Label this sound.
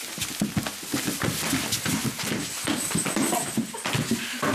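horse hooves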